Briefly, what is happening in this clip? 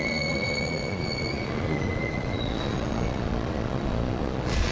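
A Sotetsu electric commuter train running slowly along the platform track close by, with a steady rail rumble and clatter.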